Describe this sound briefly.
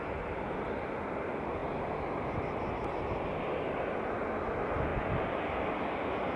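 Airbus A320-214's CFM56-5B turbofan engines on final approach with landing gear down: a steady jet noise from the approaching airliner, growing slightly louder.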